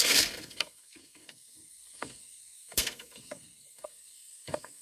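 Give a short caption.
Scattered light knocks and clicks at irregular intervals over a steady high hiss.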